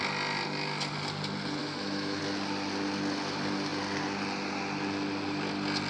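Corded electric rotary lawn mower running steadily with an even motor hum as it is pushed over grass.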